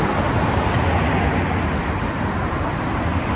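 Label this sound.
traffic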